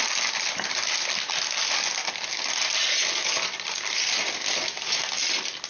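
A clear plastic bag crinkling loudly as plastic model-kit sprues are handled in it and pulled out, a dense run of sharp crackles.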